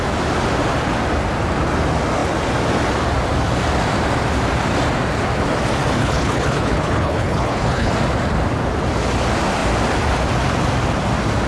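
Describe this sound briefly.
Steady wind and water noise at the shoreline, with wind buffeting the microphone and a faint low steady hum underneath.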